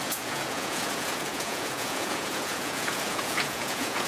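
Machinery running with a steady, even noise and a few light clicks, its oil pressure gauge holding up around 1100 kPa.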